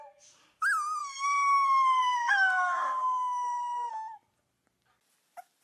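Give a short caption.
A young puppy howling.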